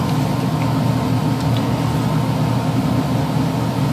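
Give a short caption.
Steady low background hum with no distinct sounds in it.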